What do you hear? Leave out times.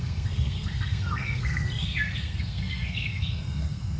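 Many short, high chirps and tweets of birds, overlapping throughout, over a steady low rumble.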